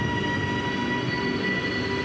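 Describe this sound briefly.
WAG12B electric locomotive accelerating a freight train, its traction motors whining in a steady tone that rises slowly in pitch.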